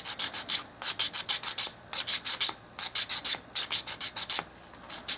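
Emery board filing the end of a craft-stick wooden piece in quick back-and-forth strokes, about eight a second. The strokes come in short runs with brief pauses, and the filing evens out ends that sit unlevel.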